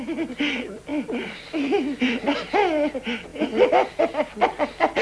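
A drunk man laughing uncontrollably: a long fit of quick, repeated laughs that rise and fall in pitch.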